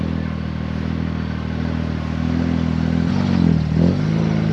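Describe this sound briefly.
Toyota LandCruiser 80 Series engine driving off.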